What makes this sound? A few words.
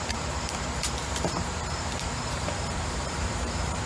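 tape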